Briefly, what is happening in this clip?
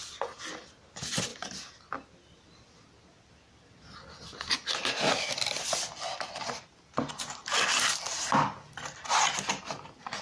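Hands unpacking a cardboard product box: cardboard flaps scraping and a plastic bag crinkling in irregular bursts.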